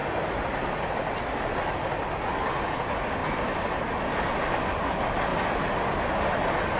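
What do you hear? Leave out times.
Freight train passing close by: the diesel locomotive's air horn sounds three blasts.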